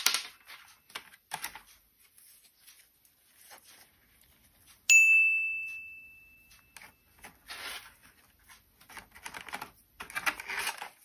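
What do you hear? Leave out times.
Cardboard box, paper leaflet and plastic packaging rustling and crinkling in bursts as they are handled.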